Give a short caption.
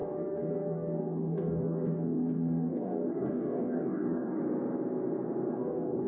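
A 40-inch Mother Tesla gong played with a felt mallet.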